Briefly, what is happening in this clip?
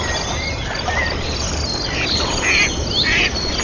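Outdoor nature ambience of insects chirring steadily.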